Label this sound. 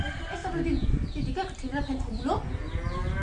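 animal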